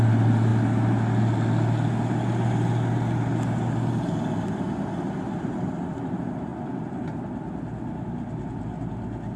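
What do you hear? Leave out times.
New Holland 1545 combine harvester running steadily while harvesting rice, a strong low steady hum over the engine and machinery noise. It grows louder as the machine comes close.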